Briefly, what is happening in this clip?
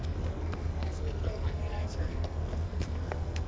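Footsteps of a crowd of race walkers on pavement as irregular light clicks, with their scattered talk, over a steady low rumble.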